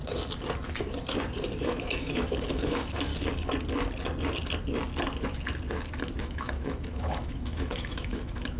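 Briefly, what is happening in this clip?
Close-miked eating: crisp fried chicken crunching under the teeth.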